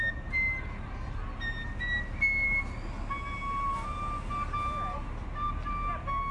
Worlds Worst Busker - The Mall, Central Park, New York, USA
A penny whistle player trying his luck in Central Park. Recorded with a Sound Devices Mix Pre 3 and 2 Beyer lavaliers.